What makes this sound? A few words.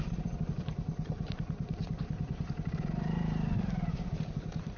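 motorcycle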